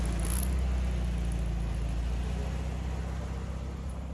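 Volkswagen Karmann Ghia's air-cooled flat-four engine running at low speed as the car pulls slowly away. Its steady low note fades gradually.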